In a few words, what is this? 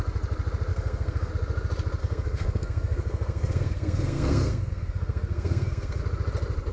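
scooter engine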